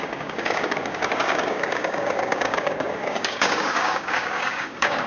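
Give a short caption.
Skateboard wheels rolling over paving in a steady rough rumble, with sharp clacks of the board striking the ground.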